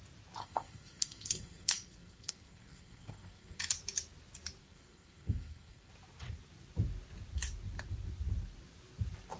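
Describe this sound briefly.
Small plastic building bricks clicking and clattering as pieces are handled and pressed together.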